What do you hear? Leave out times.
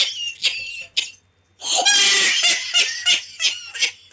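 A man laughing hard.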